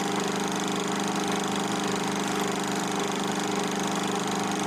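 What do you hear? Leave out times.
Film projector running: a steady mechanical hum with a fast, even flutter from the film mechanism underneath.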